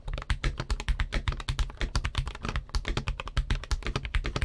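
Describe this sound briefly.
Typing on a Keychron V5 mechanical keyboard fitted with Akko Starfish switches, broken in with 240K actuations, and PBT Cherry-profile keycaps: a steady stream of keystrokes.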